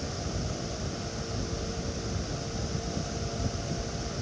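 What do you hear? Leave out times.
Steady background hum and hiss with a faint constant tone running through it, like a running fan or air-conditioning unit.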